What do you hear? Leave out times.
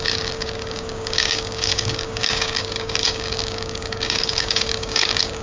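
Plastic 3x3 Rubik's cube being turned fast by hand: rapid clicking and clacking of the layers in flurries of turns, with short pauses between them.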